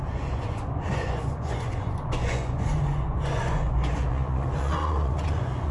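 A man breathing hard, with short forceful exhales roughly once a second, from the strain of lunges in a weight vest. A steady low hum runs underneath.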